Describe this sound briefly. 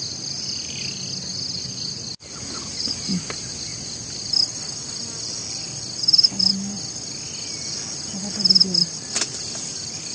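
Insects, crickets among them, trilling steadily in chorus: several high unbroken tones over a fast pulsing one.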